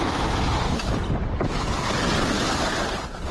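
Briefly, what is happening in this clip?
Wind rushing over a helmet-mounted action camera and skis scraping on soft snow during a downhill run, in loud surges.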